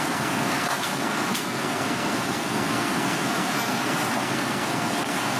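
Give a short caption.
Steady rushing noise of kitchen ventilation, with a few faint knocks as a cleaver cuts through plastic-wrapped food tubes on a wooden cutting board.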